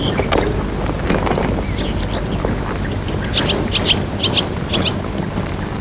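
A small bird chirping in short, high, quick notes, mostly in pairs, through the second half, over faint outdoor background. Two sharp knocks come early on, about half a second and a second and a quarter in.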